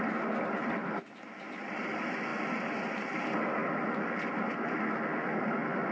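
Shortwave receiver audio from an Icom IC-735 tuned to a utility station at 6387 kHz in AM: steady static hiss with faint tones in it, and a sharp click shortly after the start. About a second in, the signal drops sharply and then builds back up over a second, as the receiving loop array is switched to another direction.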